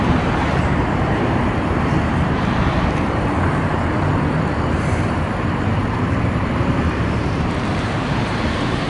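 Steady urban background hum: a constant low rumble with a hiss over it, unbroken and without distinct events.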